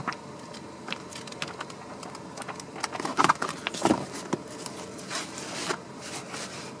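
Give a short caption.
Paper booklets and a document wallet being handled: pages flipping and sliding.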